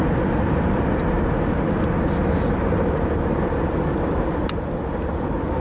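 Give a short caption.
Freight train cars rolling away on the rails: a steady clattering rumble of steel wheels that slowly fades as the last cars recede, with a few brief high-pitched squeaks.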